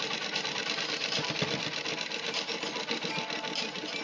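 Sewing machine running steadily at speed, its needle strokes making a fast, even rattle as it stitches a pleated fabric frill onto a blouse neckline.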